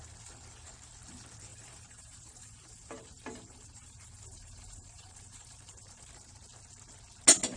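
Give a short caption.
Wooden spatula stirring ground pork and bitter gourd in a stainless steel saucepan, with a few light knocks against the pan.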